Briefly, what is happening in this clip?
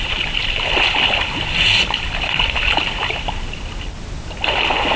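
Elk splashing and sloshing in a shallow muddy wallow as it paws and rolls in the mud, in uneven bursts. A steady high hiss runs underneath.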